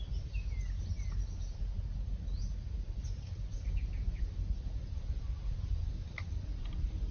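Birds giving short falling chirps several times over a steady low rumble, with two sharp clicks near the end.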